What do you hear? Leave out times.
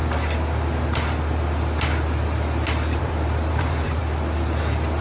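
Kitchen knife slicing through a tomato.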